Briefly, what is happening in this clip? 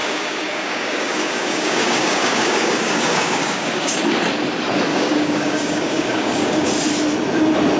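Autorack cars of a freight train rolling past close by: a steady rumble of steel wheels on rail with a held ringing tone from the wheels, and now and then a sharp click as wheels cross rail joints.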